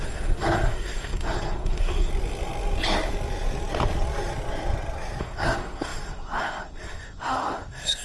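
A cyclist breathing hard, repeated heavy breaths about one a second, coming closer together in the second half: out of breath from a hard race effort.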